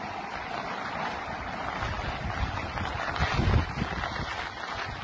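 Steady rush of fast floodwater and storm wind, with wind buffeting the phone's microphone in low gusts, the strongest a little under three and a half seconds in.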